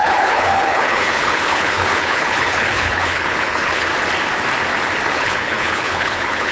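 Audience applauding steadily, the clapping easing off slightly toward the end.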